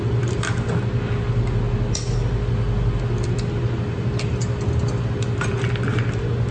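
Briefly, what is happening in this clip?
Raw eggs being cracked with a metal spoon over a stainless steel bowl.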